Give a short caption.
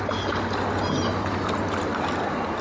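River current flowing steadily, with light splashing from a hooked brook trout as it is reeled in and lifted toward the bank.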